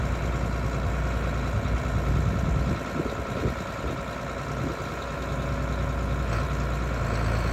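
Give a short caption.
Large Ford farm tractor's diesel engine running steadily at a low, even speed.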